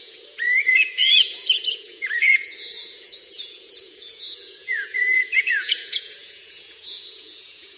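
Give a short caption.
Songbirds singing.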